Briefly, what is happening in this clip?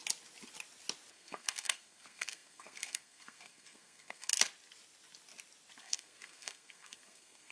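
A pit bull chewing raw venison ribs: irregular crunches of bone and tearing of meat.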